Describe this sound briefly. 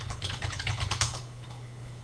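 Typing on a computer keyboard.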